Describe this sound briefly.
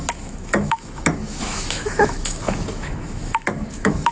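Table tennis rally.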